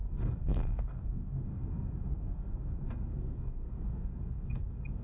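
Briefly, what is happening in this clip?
Steady low engine and road rumble inside a moving car's cabin.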